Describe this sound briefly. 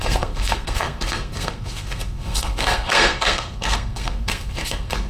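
A deck of tarot cards shuffled by hand: a run of soft flicking and riffling clicks.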